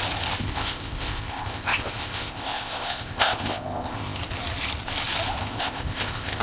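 Fresh parsley rustling as hands press bunches of it into a raw salmon's belly cavity, with a couple of short taps from handling the fish.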